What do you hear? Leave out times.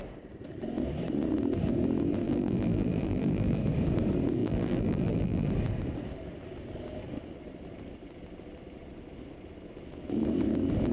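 Motorcycle riding through town heard from a helmet-mounted camera, engine running under wind rush on the microphone.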